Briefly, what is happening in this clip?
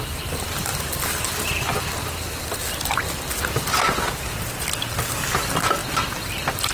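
Hands working jackfruit seeds in a steel bowl of water and pulling bulbs from a jackfruit: scattered soft clicks and light splashes.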